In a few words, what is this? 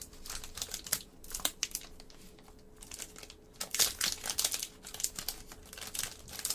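card pack wrapper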